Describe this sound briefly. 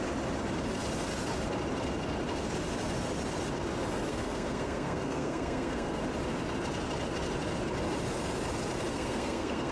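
Passenger railway coach rolling over jointed track and pointwork, heard from the coach's window.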